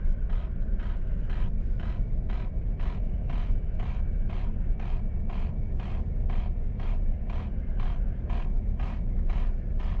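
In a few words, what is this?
master clock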